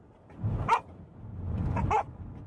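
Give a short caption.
A dog giving a string of about nine short, high yipping barks while it watches the windshield wipers sweep. The low, steady rumble of the car's road noise runs under the barks.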